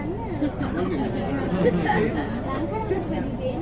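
Indistinct chatter of several people talking at once, with overlapping voices throughout, over a steady low rumble.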